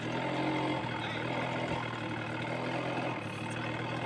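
A motor vehicle's engine running at a steady pitch with a low drone, which eases off about three seconds in.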